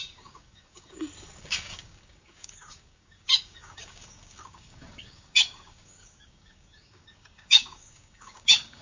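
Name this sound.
bird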